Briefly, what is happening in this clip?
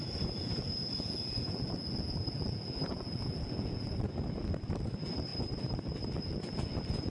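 Rhaetian Railway Bernina line train running on a tight curve, its metre-gauge carriages rumbling steadily on the track.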